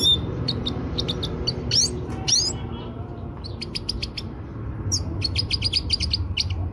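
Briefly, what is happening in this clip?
European goldfinch calling in short groups of quick, high twittering chirps with brief pauses between, over a faint low hum. It is offered as a female goldfinch's call, played to bring a male into breeding condition.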